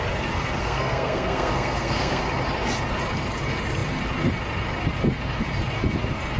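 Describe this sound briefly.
Steady road traffic and engine noise heard from inside a car.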